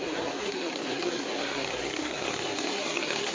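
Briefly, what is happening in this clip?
Moto Morini 350 V-twin racing motorcycle engine running hard at fairly steady revs, its pitch rising slowly as it pulls in a held gear, over a loud steady rush of noise.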